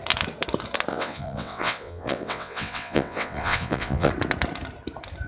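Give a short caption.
New Year's firecrackers and fireworks going off in a dense, irregular run of sharp pops and crackles.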